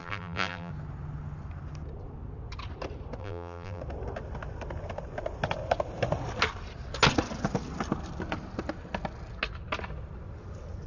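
Scattered light clicks and knocks, with one sharp, hard clack about seven seconds in, the loudest sound.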